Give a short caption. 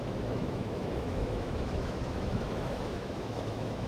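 Steady rush of wind on the microphone over breaking surf.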